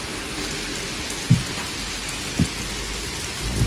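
Model train running on the layout: a Class 59 model locomotive hauling a heavy rake of 42 hopper wagons, the many small wheels on the rails giving a steady rushing hiss over a low rumble. Three short low thumps come in during it.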